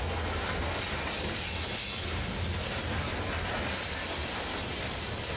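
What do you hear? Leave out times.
Loaded steel coal hopper cars of a freight train rolling past: a steady rumble of wheels on rail with a high hiss and occasional clicks.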